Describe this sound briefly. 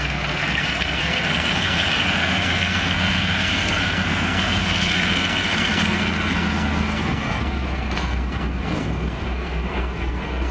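Class 42 Warship diesel-hydraulic locomotive running as it approaches and passes with a train. Its steady engine note grows louder throughout.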